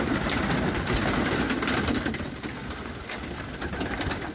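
Racing pigeons cooing, with scattered short clicks and rustles among them.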